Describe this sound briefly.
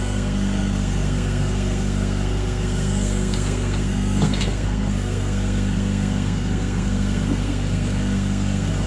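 LiuGong hydraulic excavator's diesel engine running steadily while the boom and bucket work a shallow cut, with a regular pulsing in its hum.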